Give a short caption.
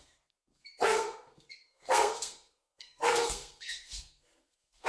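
Bullmastiff barking in play.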